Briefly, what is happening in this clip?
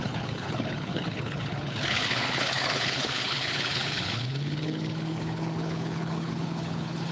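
Performance powerboat engine running.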